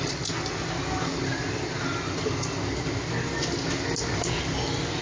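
Samosas deep-frying in hot oil on a medium-low flame: a steady sizzle with scattered small pops and crackles, over a steady low hum.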